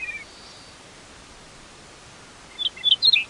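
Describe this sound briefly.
A songbird singing.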